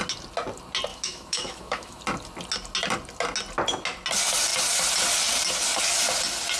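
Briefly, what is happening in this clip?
Wooden spoon knocking and scraping against a stainless steel pot as raw beef pieces are stirred, in quick irregular clicks.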